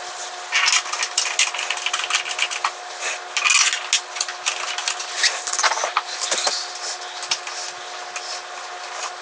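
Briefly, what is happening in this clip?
Plastic headstock cover of a mini lathe being handled and fitted back into place by hand.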